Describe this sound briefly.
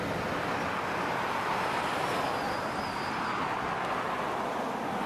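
Road traffic passing close by: a van and other vehicles driving past, a steady rush of tyre and engine noise.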